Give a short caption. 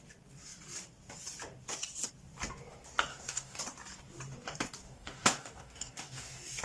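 Cards being swirled and spread by hand across a desktop: irregular soft swishes and taps as the cards slide over one another and the table.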